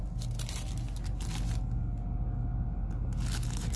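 Crinkling of a cellophane wrapper being handled: a run of sharp crackles, a quieter stretch in the middle, then more crackling near the end.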